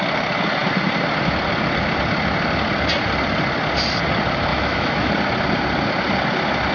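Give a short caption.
Caterpillar C13 six-cylinder diesel of a 2010 Kenworth T800 dump truck running steadily, with a few short high hisses along the way.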